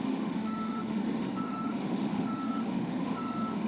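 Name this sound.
reversing alarm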